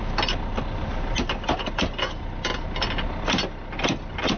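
Hammer knocking and prying at the metal latch of a wooden farm trailer's tailgate to release it: about ten irregular sharp metal clanks, with the latch chain rattling. A tractor engine idles steadily underneath.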